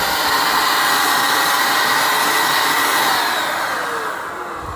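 Handheld electric paint spray gun running steadily, its turbine blowing air and paint with a whirring hiss. Near the end its pitch falls and the sound fades as it slows down.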